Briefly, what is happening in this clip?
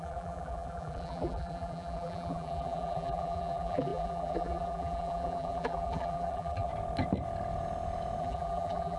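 A boat engine running at a steady pitch, making a constant drone, with a few short knocks and clicks here and there.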